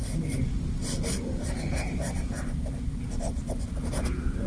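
Small flat paintbrush stroking ink across paper: a run of short, scratchy back-and-forth brush strokes filling in a swatch, over a steady low background hum.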